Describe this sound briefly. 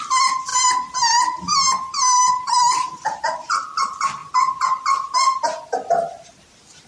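Belgian Malinois puppies whining and yelping.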